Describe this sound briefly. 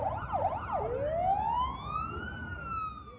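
Police car siren on a fast yelp.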